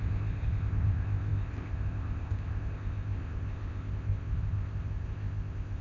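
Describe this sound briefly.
Steady low rumble of distant vehicle and machinery noise, with no voices.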